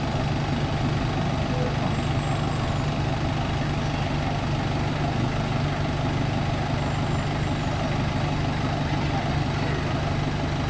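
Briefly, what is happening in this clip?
Truck engine idling with a steady low drone that holds unchanged throughout.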